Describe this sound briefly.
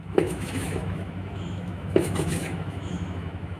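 Kitchen knife cutting folded dough into pieces.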